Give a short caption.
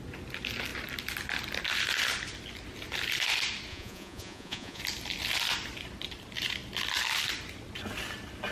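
Crisp romaine lettuce leaves being torn and snapped apart by hand: a string of irregular crunchy snaps and rips.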